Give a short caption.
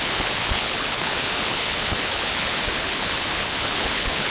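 Loud, steady static hiss, even and unbroken and strongest in the treble, with no speech in it: the recording's audio feed is carrying only noise.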